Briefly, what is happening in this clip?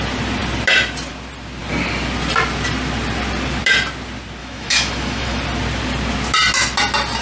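Kitchen cookware and ceramic bowls being handled: scattered clinks and knocks of metal and crockery.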